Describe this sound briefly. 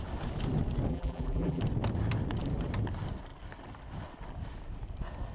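Wind buffeting the microphone of a mountain bike's onboard camera as the bike descends dry dirt singletrack at speed, with tyre noise on loose dirt and many sharp clicks and rattles from the bike jolting over the rough trail.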